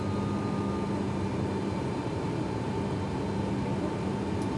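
ATR 72-500 cabin noise in the climb: its Pratt & Whitney PW127 turboprop engines and propellers give a steady drone with a constant low hum.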